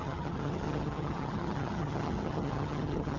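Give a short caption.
Steady road noise of a car driving at highway speed: tyres on concrete pavement and the engine.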